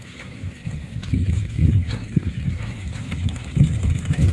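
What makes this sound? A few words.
mud splashing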